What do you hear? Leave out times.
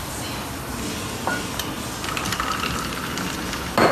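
Cocktail poured from a metal shaker into a glass, the pour trailing off in the first moment.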